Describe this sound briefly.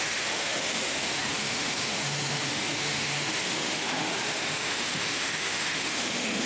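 A steady, loud hiss fills the car wash, with the scrubbing of a wash mitt over foam-covered car paint.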